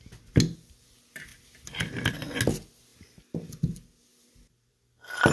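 SMLE wooden buttstock and steel rifle parts being handled on a cloth mat: a few light knocks and, about one and a half seconds in, a short scraping rub.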